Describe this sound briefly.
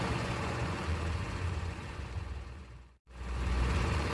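Heavy diesel trucks of an asphalt recycling train running slowly.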